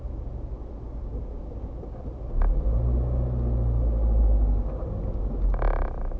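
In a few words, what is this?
car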